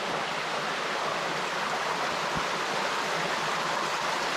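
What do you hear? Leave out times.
Small mountain creek flowing: a steady rush of water.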